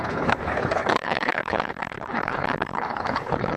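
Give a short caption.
Steady vehicle noise with a run of sharp knocks and clatters.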